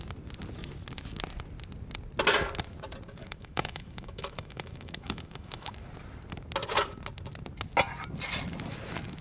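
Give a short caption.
Campfire crackling with sharp pops.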